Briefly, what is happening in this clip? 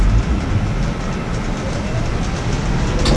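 A large vehicle running close by.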